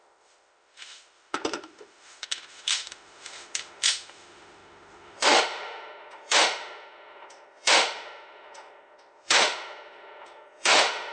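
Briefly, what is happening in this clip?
Smith & Wesson Shield 9mm pistol fired in slow, deliberate single shots.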